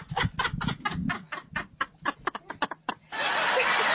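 A woman laughing hard in rapid, even bursts of about five a second that trail off. About three seconds in, the sound cuts to another recording with steady background noise, and a new run of laughter starts.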